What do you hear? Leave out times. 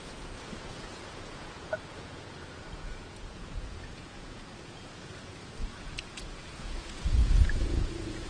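A cleaver striking the top of a PVC pipe to drive it into riverbank mud.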